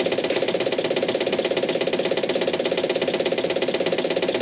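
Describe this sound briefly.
Common-rail diesel injector test bench running steadily at idle-injection settings (600 µs pulses at 250 bar): the high-pressure pump drive whirring while a Hyundai Santa Fe injector fires in a fast, even ticking rhythm, spraying fuel into a measuring cylinder.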